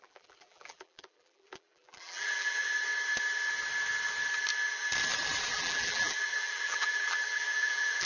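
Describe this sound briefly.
Arc welding on steel.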